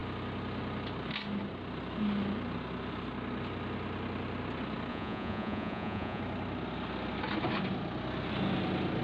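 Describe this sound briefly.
New Holland tractor's diesel engine idling steadily.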